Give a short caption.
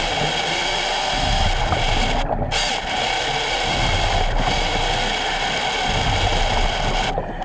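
Hydraulic chainsaw, fed about 4 gallons a minute, running and cutting into wood underwater.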